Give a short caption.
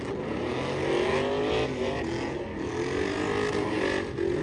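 Lowered Chevrolet Silverado pickup doing donuts: its engine revs up and down again and again at high rpm while the rear tyres spin on the pavement.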